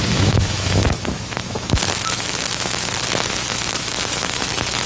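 Old-recording surface crackle: a steady hiss with scattered clicks and pops, a few louder ones in the first two seconds and the loudest just before two seconds in. The hiss turns duller about a second in.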